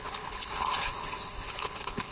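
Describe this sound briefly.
Tender bharangi (Clerodendrum serratum) leaf stalks being snapped off the shrub by hand: a few scattered sharp snaps.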